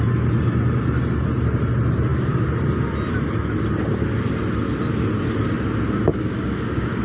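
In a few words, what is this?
road traffic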